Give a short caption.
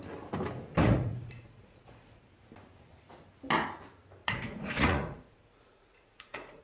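Steel tool chest drawers sliding open and shut and metal hand tools clinking as they are picked out.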